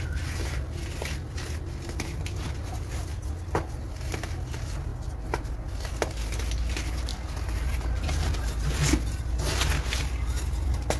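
A moulded chunk of baking soda crushed and crumbled between the fingers: soft crunching and crackling with scattered sharp snaps as pieces break off, a little denser about two-thirds of the way through, over a steady low hum.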